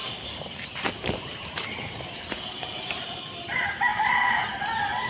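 A rooster crows once, faintly, about four seconds in, one call lasting just over a second, over steady high-pitched insect trilling.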